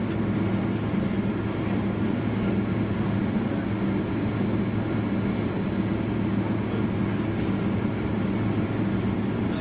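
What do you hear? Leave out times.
Steady cabin noise inside a Boeing 767-300 airliner on the ground in rain: an even low engine hum under a constant rushing noise.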